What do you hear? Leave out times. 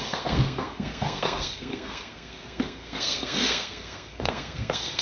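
A person moving about in a chair at a wooden table.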